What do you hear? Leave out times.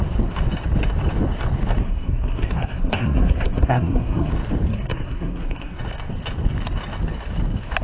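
Raleigh Ascent mountain bike riding over a rough, rutted dirt track: a steady low rumble of tyres and air on the camera, with frequent clicks and rattles as the bike jolts over bumps.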